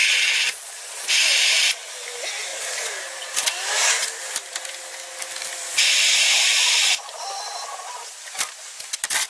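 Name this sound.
gas torch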